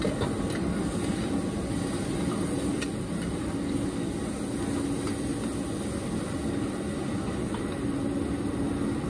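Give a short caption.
Stir-frying in a wok: a metal ladle and spatula scraping and knocking against the wok while the food sizzles, with a few sharp clanks. Under it runs the steady rushing noise of the wok stove's burner.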